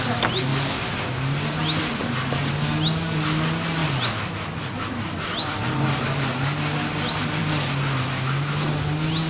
Sasino, summerhouse at Malinowa Road, backyard - breakfast
breakfast time. typical soundscape for this area during the day. the lawnmowers roar from seven in the morning until sunset, electric and manual saws cut various objects continuously, the ground trembles due to hammer hits and drill howl. upgrading and finishing works never seem to be completed around here. we think it's a holiday resort for obsessive handyman who never take a break.
Poland